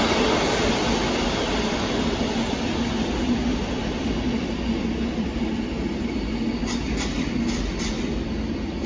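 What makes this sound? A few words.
train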